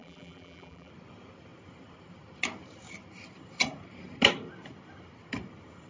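Four sharp clicks or light knocks spread over a few seconds in the second half, the third the loudest, over faint steady hiss.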